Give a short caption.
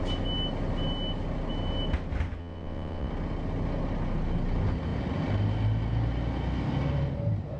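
Cabin sound of an articulated diesel city bus under way: steady engine and drivetrain drone with road noise and squeaks and rattles from the body and fittings.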